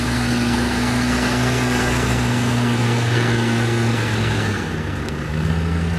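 Land Rover Discovery's engine running steadily as it drives off-road, its note shifting to a different pitch about four and a half seconds in.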